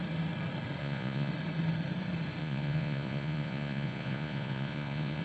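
Gas brazing torch burning steadily, a constant rushing flame noise with a low hum, as it heats a copper refrigerant pipe joint on a refrigerator condenser for brazing.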